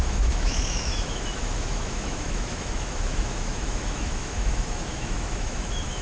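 Outdoor scrubland ambience: a steady high insect buzz with a short bird call about half a second in and a few faint chirps later, over low wind rumble on the microphone.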